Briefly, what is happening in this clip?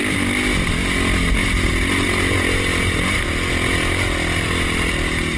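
Dirt bike engine running under the rider, its pitch rising and falling as the throttle is worked over rocky ground, with the bike rattling over loose rock.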